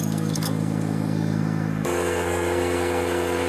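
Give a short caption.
Ventrac 4500 compact tractor's engine running steadily while it drives a power rake attachment through tilled soil.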